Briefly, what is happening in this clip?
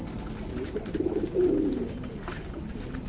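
Domestic pigeons cooing: several low, wavering coos repeat and overlap.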